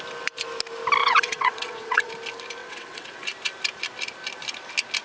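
A run of light, quick clicks from a hand folding tool being squeezed along the folded edge of a door skin, about three or four a second in the second half, with a few bird chirps about a second in.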